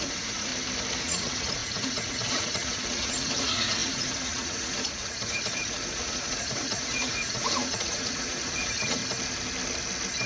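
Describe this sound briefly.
Delta RepRap 3D printer running a print: a steady whirr of stepper motors and the hot-end cooling fan.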